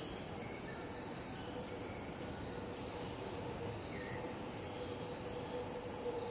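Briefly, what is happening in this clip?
Night insect chorus: a steady high-pitched trill.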